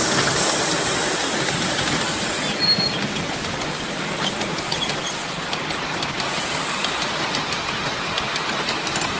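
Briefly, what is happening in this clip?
Miniature railway train, an A4-class steam locomotive hauling passenger carriages, approaching and running past, its wheels clicking over the rail joints.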